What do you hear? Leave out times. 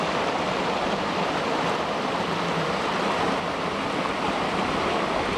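Waterfall and its boulder-strewn stream rushing, a loud steady wash of falling water.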